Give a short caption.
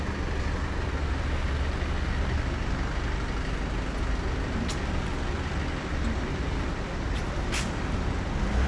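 City street traffic: a steady low rumble of passing vehicles, with a few brief sharp clicks.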